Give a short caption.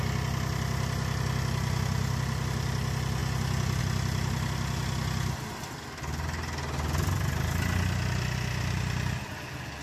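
Mahindra 3525 tractor's three-cylinder diesel engine idling steadily.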